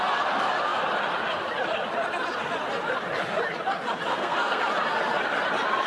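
Studio audience laughing in one long wave that starts abruptly and eases off a little toward the end.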